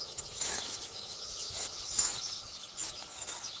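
Steel spade scraping and chopping into dry, hard-packed soil, loosening dirt in repeated short strokes about two a second.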